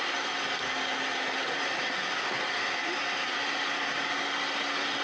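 Steady hiss of steam from a standing steam locomotive, even in level throughout, with a faint low hum beneath it.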